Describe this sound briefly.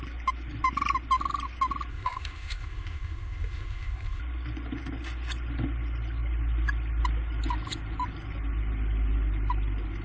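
Tawny owls in a nest box giving runs of quick, closely spaced chittering calls.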